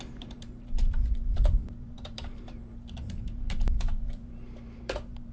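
Typing on a computer keyboard: a run of irregular keystroke clicks, with the Enter key pressed between short lines of text.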